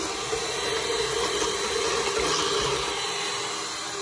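Black and Decker electric hand mixer running steadily, its twin beaters whisking cake batter in a stainless steel bowl, with a constant motor hum that eases slightly near the end.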